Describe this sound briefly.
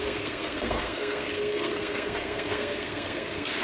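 Noodles frying in a pan.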